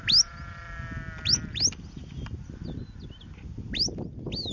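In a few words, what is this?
sheep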